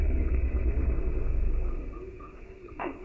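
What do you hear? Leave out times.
Slowed-down sound of slow-motion footage, deep and muffled.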